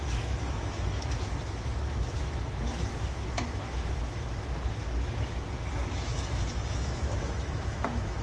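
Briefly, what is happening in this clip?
Meat frying in menudo sauce in a non-stick pan, sizzling steadily, while a wooden spatula stirs it with scattered scraping clicks.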